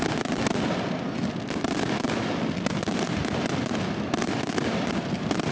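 Aerial fireworks display going off in a dense, continuous barrage: many overlapping bangs and crackles, several each second, with no gaps.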